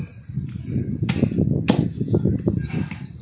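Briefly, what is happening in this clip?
Butcher's cleaver chopping through a goat carcass: a string of irregular sharp strikes, some closely spaced.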